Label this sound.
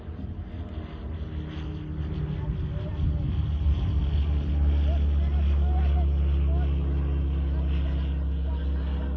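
engine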